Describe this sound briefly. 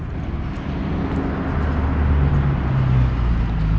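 A motor vehicle's engine and road noise.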